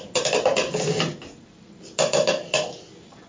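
Plastic hand citrus juicer rattling and scraping in two bursts of quick strokes as it is handled and a lemon half is twisted on the reamer.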